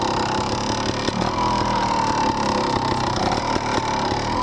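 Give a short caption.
Fantic 300 trial motorcycle's two-stroke single-cylinder engine running under a rider on a dirt trail, its note rising and falling with the throttle.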